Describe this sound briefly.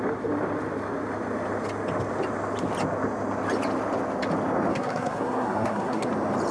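Boat's outboard motor running steadily under way.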